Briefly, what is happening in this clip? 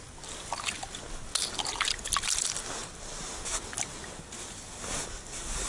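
Small roach and bream being released by hand back down an ice-fishing hole: light splashes and sloshing of water in the hole, with crunching of snow and ice and irregular sharp clicks and knocks.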